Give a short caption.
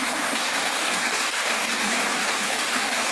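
Small waterfall: water spilling over a rock ledge and splashing onto the stones below in a steady, unbroken rush.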